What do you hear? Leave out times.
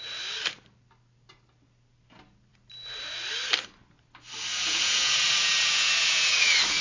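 Cordless drill with a 1/8-inch bit boring small holes through a thin sheet-metal rack panel: two short bursts.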